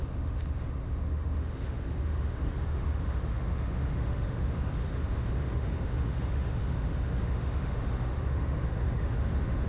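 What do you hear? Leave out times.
Scania S650's V8 diesel engine idling steadily, a deep even hum heard from inside the cab.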